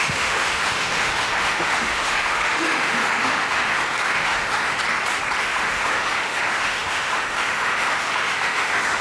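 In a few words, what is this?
audience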